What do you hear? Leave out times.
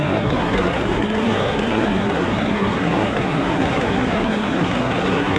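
Radio-controlled Zivko Edge 540 model aeroplane in flight, heard from on board.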